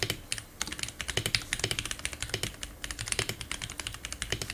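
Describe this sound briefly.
Continuous fast typing on a Pulsar PCMK TKL mechanical keyboard with Pulsar PBT double-shot keycaps.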